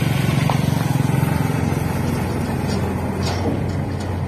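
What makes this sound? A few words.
truck engine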